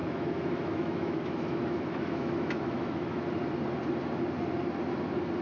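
Tractor running steadily while pulling a corn planter through the field, a constant even drone with no change in engine speed.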